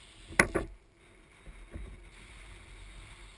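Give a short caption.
Ocean water lapping and sloshing against a plastic sit-on-top kayak hull, a steady low wash.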